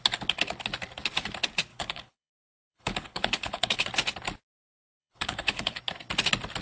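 Rapid keyboard typing clicks in three runs of about two seconds, with silence between them, each run timed to a line of on-screen text being typed out letter by letter.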